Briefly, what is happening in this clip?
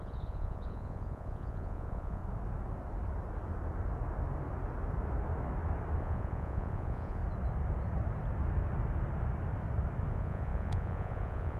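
Boeing 787 airliner's jet engines during approach, touchdown and rollout.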